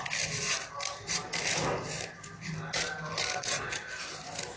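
Scissors cutting through paper: a run of quiet, irregular snips with light paper rustling as a shape is cut out.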